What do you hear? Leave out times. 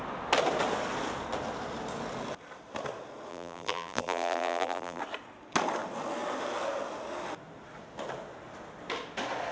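Skateboard wheels rolling on concrete, broken by repeated tail pops, landings and sharp clacks of the board and trucks hitting the ground and ledges.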